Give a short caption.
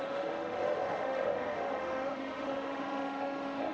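Jeep Grand Cherokee SRT8 and another car running hard down a drag strip, engines held at high revs and heard from the stands, a steady loud drone of exhaust that drifts slightly in pitch.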